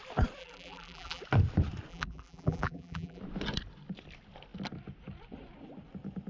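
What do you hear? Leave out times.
A string of sharp knocks and thuds on a small boat's hull, about nine in all and irregularly spaced, over light water sloshing.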